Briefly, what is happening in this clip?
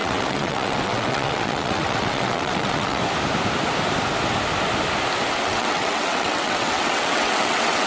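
Sea surf breaking and washing up a flat sandy beach.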